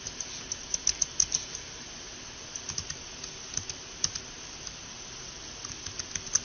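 Computer keyboard keys clicking in short irregular clusters, the key presses of switching programs with Alt-Tab and copying and pasting.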